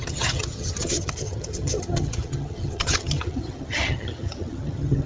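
Kittens pawing at paper dollar bills, giving scattered crinkles and rustles with soft bumps.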